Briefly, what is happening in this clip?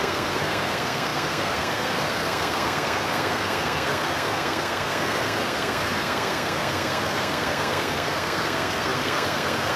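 Heavy rain pouring steadily in an intense thunderstorm downpour, with no thunder and no change in strength.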